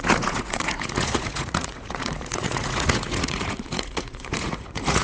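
Clear plastic snack bag crinkling and rustling in irregular crackles as it is worked open by hand.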